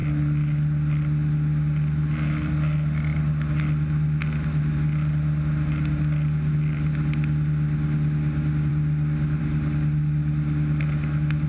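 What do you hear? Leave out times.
Ultralight trike's engine and pusher propeller running steadily at cruise power.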